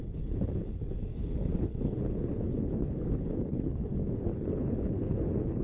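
Airflow buffeting the microphone of a camera mounted on a hang glider's wing in flight: a loud, steady low rumble of wind noise.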